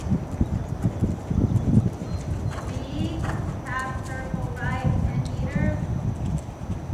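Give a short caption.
A horse trotting on soft arena footing: a steady run of low hoofbeat thuds.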